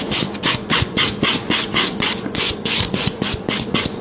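White nail buffer block rubbed quickly back and forth over a filed gel nail, about four short scratchy strokes a second: buffing the shaped surface so the polish holds better.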